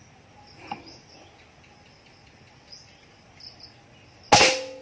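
A single rifle shot about four and a half seconds in, sharp and loud, fired from a scoped rifle at a quail. Before it, only faint insect and bird chirps.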